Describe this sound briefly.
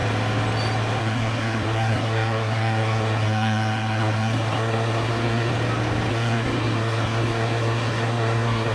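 Crawler bulldozer's diesel engine running steadily at working revs while dozing clay.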